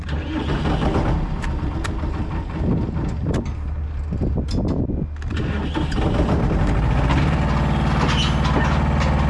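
DAF XF 480 truck's diesel engine running steadily. About seven seconds in, its note rises and steadies a little louder, in time with the truck-mounted Kennis loader crane starting to work. A few sharp clicks and knocks are heard in the first half.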